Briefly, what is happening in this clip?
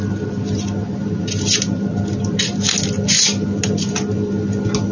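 Kitchen knife cutting an onion on a wooden chopping board.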